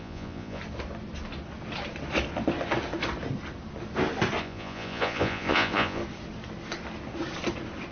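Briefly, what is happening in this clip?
Hands packing items into a large denim tote bag: irregular rustling of the fabric and items, with scattered clicks and light knocks as things are set inside.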